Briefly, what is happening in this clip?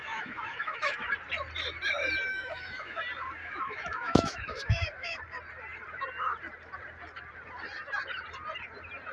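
A large flock of chickens calling all at once, a dense, continuous chatter of many overlapping hen calls.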